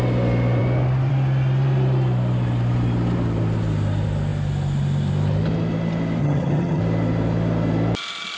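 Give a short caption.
Diesel engine of a small farm loader running steadily, its pitch wavering slightly.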